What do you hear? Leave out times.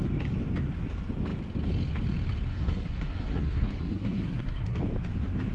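Wind buffeting the microphone of a camera carried on a run, a steady low rumble, with the faint patter of running footsteps on wet pavement.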